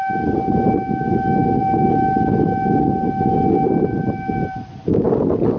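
Electric locomotive air horn, a WAP-5, sounding one long steady note for about five seconds as the express approaches, over a low rumble.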